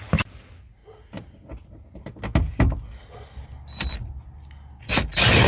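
A few light clicks and taps of handling, then near the end a loud burst of less than a second from a cordless DeWalt impact driver running a 7 mm socket on a screw in the plastic lower dash trim panel, backing it out.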